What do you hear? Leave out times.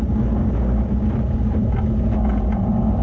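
A vehicle driving along a sandy dirt track.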